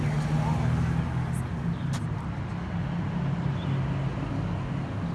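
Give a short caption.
Street traffic: a motor vehicle engine running nearby, a steady low drone.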